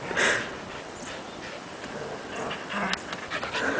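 Heeler dog panting faintly, with one louder breathy puff about half a second in.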